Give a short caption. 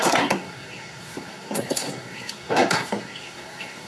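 Irregular knocks and clatters of wooden parts and hand tools being handled and set down, some with a brief ringing tail, in uneven clusters with short pauses between them.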